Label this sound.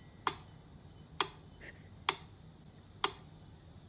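ticking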